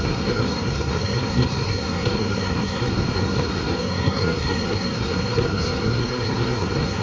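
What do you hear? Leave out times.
Bee vacuum running steadily: a motor whine over a steady rush of air being drawn through the corrugated hose, with a few faint ticks scattered through.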